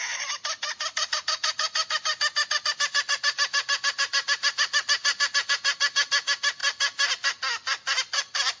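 Hen giving its rapid calling cry to attract a rooster: a short drawn-out opening note, then a fast even run of clucking notes, about five a second, spacing out slightly near the end.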